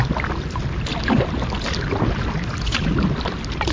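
Kayak paddling in the rain: paddle blades dipping and splashing, with irregular drips, over an even hiss of rain falling on the river.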